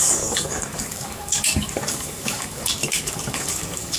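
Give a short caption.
Close-up eating sounds: a run of short, wet clicks and smacks from chewing, with rice being mixed by hand on steel plates.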